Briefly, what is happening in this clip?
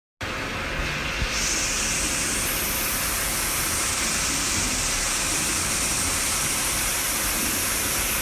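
Pressure-washer spray hissing steadily against silkscreen frames as they are washed out in a screen-printing washout booth.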